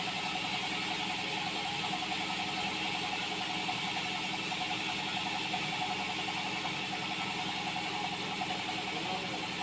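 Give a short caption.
Sawmill bandsaw running steadily while its blade cuts through a beam of salam wood.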